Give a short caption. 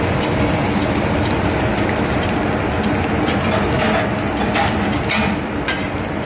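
Bacon and burger buns sizzling on a hot flat-top griddle: a steady, even sizzle.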